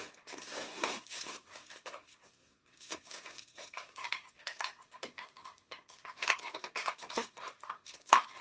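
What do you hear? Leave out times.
A puppy chewing a crumpled plastic bottle: irregular crinkling and crackling of the plastic under its teeth, coming in quick clusters with short pauses.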